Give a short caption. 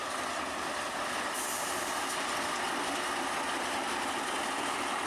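2M62UM two-section diesel locomotive approaching and passing with a freight train of open wagons.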